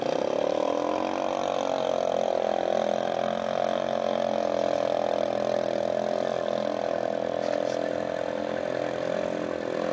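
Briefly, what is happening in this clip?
ATV engines revving hard and steadily as the quads plough through deep muddy water.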